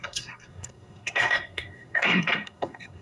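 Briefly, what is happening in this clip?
Small plastic toy train wagon parts clicking and rattling in the hands as a TrackMaster four-plank wagon body is snapped onto its chassis. There are scattered single clicks.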